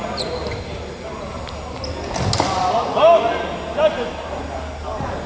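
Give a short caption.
People talking in an echoing gymnasium.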